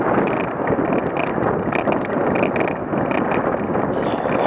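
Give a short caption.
Wind buffeting the microphone of a moving bicycle, over steady road noise.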